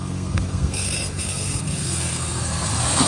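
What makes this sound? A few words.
vehicle engine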